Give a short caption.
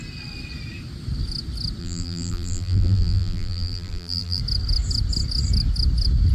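Field insects, cricket-like, chirping in quick runs of short, high pulses that repeat throughout.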